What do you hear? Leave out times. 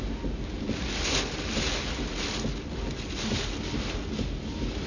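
Hurricane wind and driving rain heard from inside a vehicle: a steady low rumble of wind buffeting the car and microphone, with irregular gusts of rain lashing against the windshield.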